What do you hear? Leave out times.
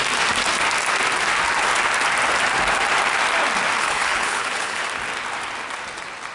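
Audience applauding.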